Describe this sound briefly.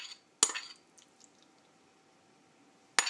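Metal spoon clinking against china as beef in sauce is spooned out of a serving dish onto a plate of noodles.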